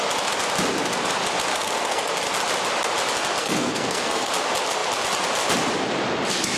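Firecrackers going off in a dense, unbroken crackle of rapid bangs, with a few heavier bangs standing out, a string of firecrackers burning along the street.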